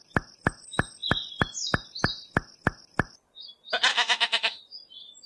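A regular clicking, about three a second, with a thin steady high tone and birds chirping, stops about three seconds in. A single long, wavering sheep bleat follows shortly after.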